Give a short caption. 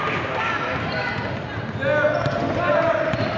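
A basketball bounced on a hardwood gym floor in a large echoing hall.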